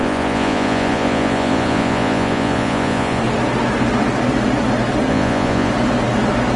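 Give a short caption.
A Detroit Diesel DD15 inline-six truck diesel engine running steadily on a test stand. It runs evenly with no misses or knocks, a used engine in good running order.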